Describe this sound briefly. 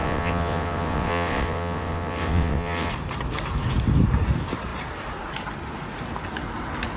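Low, steady engine rumble of a passing motor.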